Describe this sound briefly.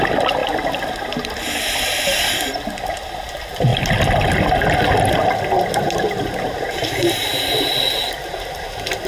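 Scuba diver's regulator breathing underwater.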